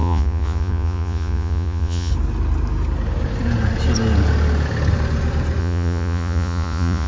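Low, steady rumble of an idling car engine, with quiet voices.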